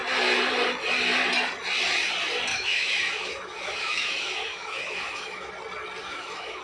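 Rasping, rubbing sound of wood being worked by hand on a freshly turned wooden trowel handle, coming in uneven swells about once a second and fading after about four seconds.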